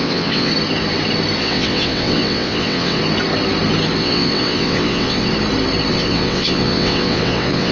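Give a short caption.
Night-time insect chorus: a steady, high-pitched chirring that does not let up, with a few sharp clicks.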